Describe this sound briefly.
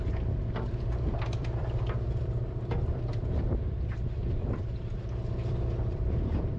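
Fishing boat's engine running with a steady low drone, with scattered sharp clicks and knocks from the deck.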